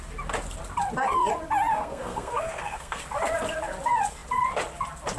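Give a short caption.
Shih Tzu puppies whimpering: a string of short, high cries, each rising and falling, with a few sharp clicks among them.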